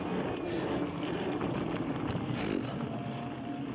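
Inmotion V14 electric unicycle riding along a dirt trail: a steady rush of rolling and wind noise, with a faint steady whine near the end.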